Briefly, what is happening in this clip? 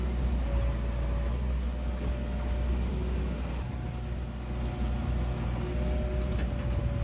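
JCB 3DX backhoe loader's diesel engine running under load, heard from inside the operator's cab, with a wavering high whine over the low drone.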